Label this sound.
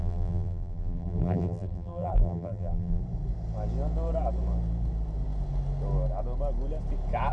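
car engine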